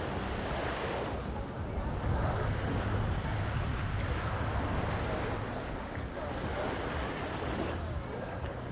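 Small waves washing up on a sandy beach in a steady wash of surf, with wind rumbling on the microphone.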